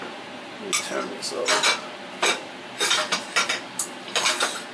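Metal tongs and a knife clinking and scraping against a ceramic plate while cutting into a cooked chicken wing. A run of short clicks and scrapes starts about half a second in and stops about four and a half seconds in.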